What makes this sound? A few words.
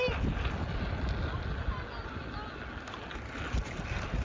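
child voice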